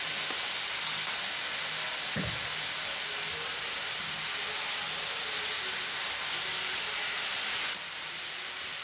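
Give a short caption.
Chicken, capsicum and carrot frying in a hot nonstick pan, a steady sizzle with steam as freshly added soy sauce cooks off while a silicone spatula turns the food.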